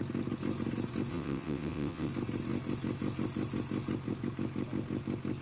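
Kawasaki Balius 250's four-cylinder engine idling through an aftermarket RPM exhaust, with a steady, even pulse. Near the end the throttle is blipped once and the revs rise and drop back.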